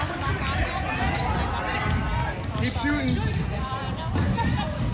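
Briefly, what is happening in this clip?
Basketball dribbling and bouncing on a hardwood gym floor, ringing in a large hall, under constant background chatter and calls from players and spectators.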